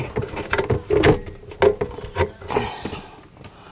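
Irregular crackling and rustling clicks from a faulty microphone cable, heard through a channel of an Alto AMX-140 mixer. The noise comes from a poor contact in the cable, not from the mixer.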